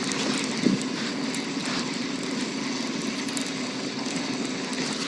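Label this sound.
splash, engine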